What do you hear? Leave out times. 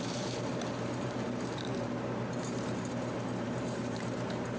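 A machine motor running with a steady hum.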